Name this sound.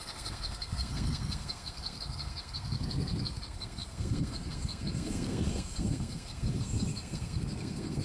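wind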